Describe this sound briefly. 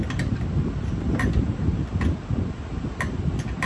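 About seven light, sharp clicks at irregular intervals over a steady low rumble.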